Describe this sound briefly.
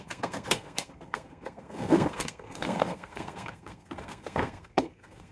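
Cardboard box and plastic packaging being opened by hand: irregular taps, clicks, scrapes and rustles.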